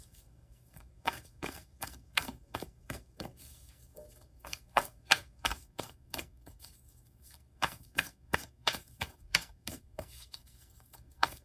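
A deck of oracle cards being shuffled hand to hand: quick, irregular card clicks and flicks in flurries, with brief pauses between them.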